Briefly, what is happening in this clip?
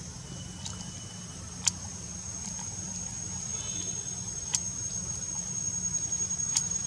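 Outdoor ambience: a steady low hum.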